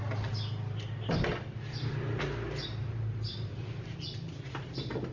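Footsteps on a concrete floor, a regular tread at walking pace, over a steady low hum. About a second in there is a single sharp knock, the loudest sound, and a lighter one a second later.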